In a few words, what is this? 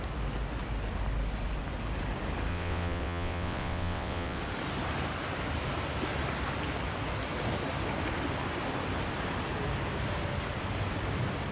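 wind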